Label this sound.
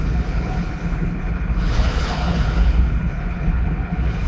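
breathing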